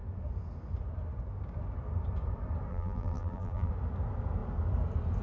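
Steady low rumble of street traffic and city background noise, with a few faint clicks.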